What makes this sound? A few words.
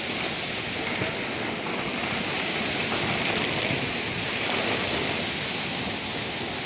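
wind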